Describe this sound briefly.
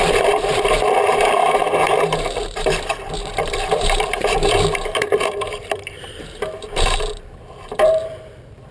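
Mountain bike rattling and clattering as its tyres roll over bare rock and loose stones, with many sharp knocks.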